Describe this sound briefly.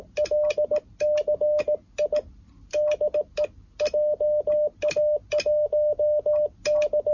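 Morse code sent with a paddle key on an Icom IC-705 transceiver: a single steady tone near 600 Hz keyed in dots and dashes at about 18 words per minute.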